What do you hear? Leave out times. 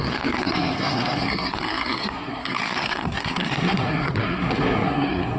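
Aerial firework shells bursting.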